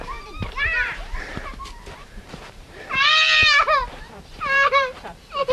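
A young child's high-pitched wavering cry, the loudest part about two and a half seconds in, followed by two shorter whimpers, amid other children's voices.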